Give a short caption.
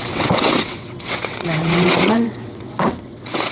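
Thin plastic shopping bag rustling and crinkling as hands rummage through it.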